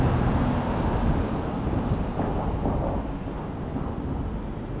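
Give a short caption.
City street traffic: a car passing on the road.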